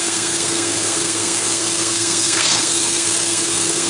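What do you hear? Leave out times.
Chopped garlic and chilli sizzling and simmering in oil and a little water in a wok, a steady bubbling hiss over a steady low hum.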